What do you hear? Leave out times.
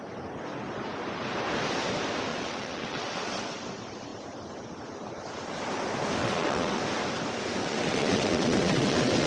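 Ocean surf breaking on a sand beach. Two smaller waves wash in.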